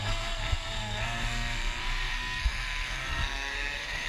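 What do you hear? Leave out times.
Go-kart engine with a Stinger exhaust running hard around a track.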